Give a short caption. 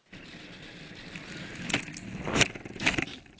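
Skis sliding over packed snow, picked up close by a camera on the ski.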